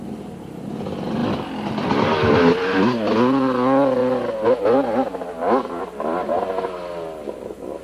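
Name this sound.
dirt bike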